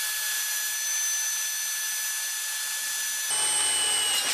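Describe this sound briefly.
Power drill with a 9 mm bit drilling through thin sheet metal.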